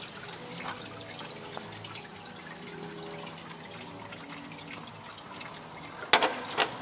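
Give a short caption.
Residual engine coolant trickling and dripping from the open water-pump mounting of a 3.3L V6 into a drain pan, a steady faint trickle.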